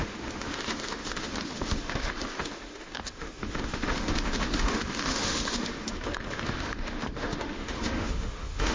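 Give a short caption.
Mountain bike ridden fast down a rough, rocky trail: a constant rush of wind on the microphone and tyre noise, with frequent sharp clattering knocks as the bike rattles over rocks.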